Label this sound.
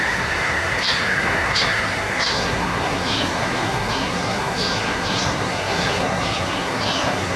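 bird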